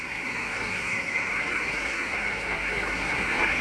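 Steady mechanical hum with a hiss over it, from a kiddie carousel ride turning.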